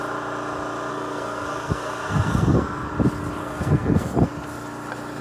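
A steady engine hum runs throughout. Between about two and four and a half seconds in, several short, loud low rumbles break over it.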